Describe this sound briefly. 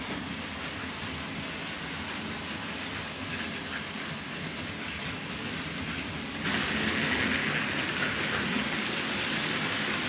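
Battery-powered Plarail toy trains running on plastic track: a steady whirring, rattling noise of their small motors and wheels.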